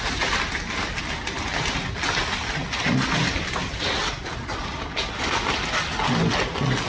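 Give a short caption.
Packaging being handled while a soundbar is packed back into its box: continuous irregular rustling with many small clicks and scrapes.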